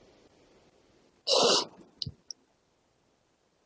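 A single short breath, a sigh or exhale, about one and a half seconds in, followed by a few faint clicks; otherwise near silence.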